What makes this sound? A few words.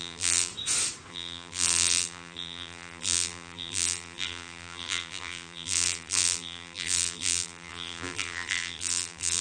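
spray can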